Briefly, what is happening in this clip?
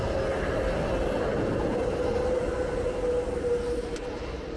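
Elevated Market-Frankford Line train running on the steel viaduct overhead.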